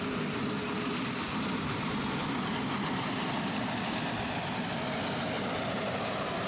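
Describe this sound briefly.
Geared Heisler steam locomotive No. 6 and its open passenger cars passing close by: a steady rumble and clatter of wheels on the rails.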